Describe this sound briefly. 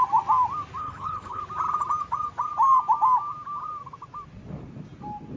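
Zebra doves (perkutut) cooing back and forth.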